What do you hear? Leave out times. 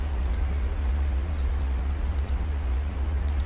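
Computer mouse clicking: a single click.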